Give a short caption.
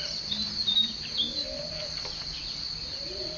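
Forest ambience: a steady high insect drone under repeated clusters of quick bird chirps.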